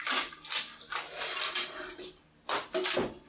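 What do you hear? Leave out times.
A utility knife scrapes and slices through plywood along a cut-out circle, with scratchy strokes and small cracks.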